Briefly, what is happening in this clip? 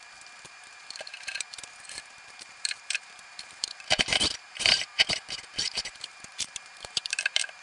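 Ceiling-fan mounting hardware being taken down from the joists: scattered clicks, rattles and knocks of screws and metal parts.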